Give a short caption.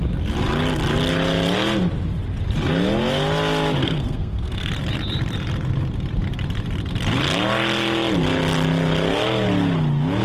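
Formula Offroad buggy's engine revving hard and dropping back again and again as the car claws up a steep dirt hill climb.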